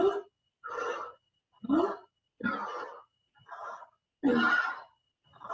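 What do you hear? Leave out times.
A woman breathing hard and in rhythm from exertion.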